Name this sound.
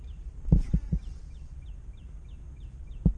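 fishing reel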